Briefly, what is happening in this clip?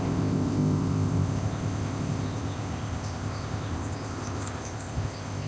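Steady low motor hum with a few faint bird chirps above it.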